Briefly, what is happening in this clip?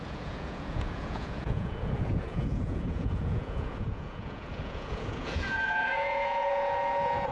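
Steam locomotive 60163 Tornado, a Peppercorn A1 Pacific, running past with its coaches, the rumble and rail clatter building as it comes close.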